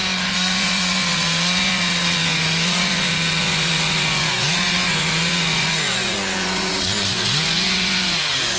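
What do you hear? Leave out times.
Stihl MS 461 two-stroke chainsaw revving up to full throttle and cutting through a thick poplar trunk. It falls back to idle between cuts, and its pitch sags briefly several times as the chain takes load in the wood.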